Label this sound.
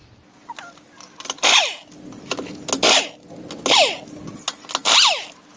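impact wrench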